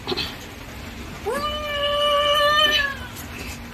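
One long drawn-out cry, rising at the start, held level for over a second, then falling away.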